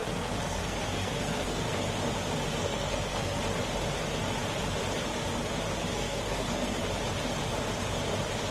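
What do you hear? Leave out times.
Small waterfall running steadily down a rock face.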